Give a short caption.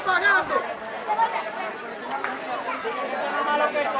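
Several people chattering and calling out at once, the overlapping voices too jumbled for any words to come through.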